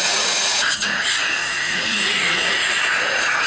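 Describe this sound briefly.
Dental suction hissing steadily in a patient's mouth.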